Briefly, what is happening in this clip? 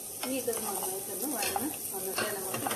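Chopped garlic and onion frying in sunflower oil in a pan, with a steady sizzle. A wooden spatula stirs and scrapes them, making frequent sharp taps and ticks against the pan.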